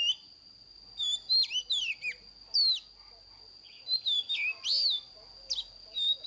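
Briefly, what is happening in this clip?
Oriental magpie-robin singing: fast, continuous runs of varied sweeping whistles and chirps, broken by brief pauses. A thin, steady high-pitched tone runs underneath.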